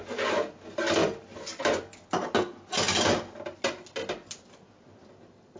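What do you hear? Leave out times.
A clear plastic Lomo developing-tank spiral, turned by its centre knob, rasps over and over as 16mm film is wound back onto it.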